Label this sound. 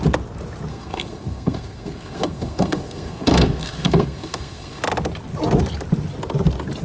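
water lapping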